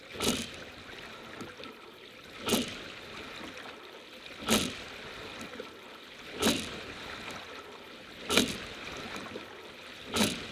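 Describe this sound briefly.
Racing double scull under way.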